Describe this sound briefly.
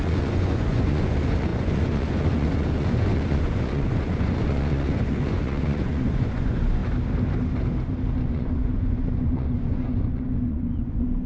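Wind rushing over the microphone of a vehicle-mounted action camera while driving, over low road and engine rumble.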